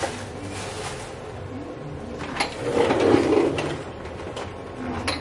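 Things being handled by hand: three sharp light clicks or knocks, with a louder rustling, rubbing stretch about two and a half seconds in.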